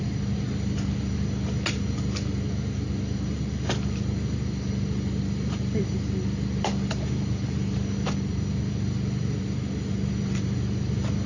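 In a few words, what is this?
taps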